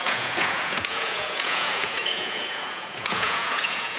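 Badminton rally on a wooden sports-hall court: several sharp knocks of racket strikes and footfalls as the players move, with short shoe squeaks, over the echoing background of a busy hall.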